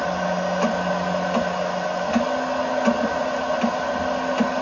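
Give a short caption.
BIBO Touch X dual-extruder 3D printer printing.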